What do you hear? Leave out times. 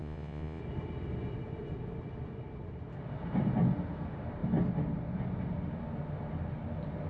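Steady running rumble of the Spirit of the Outback passenger train, heard inside the carriage.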